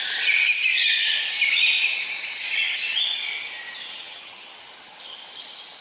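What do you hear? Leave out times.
Songbirds singing.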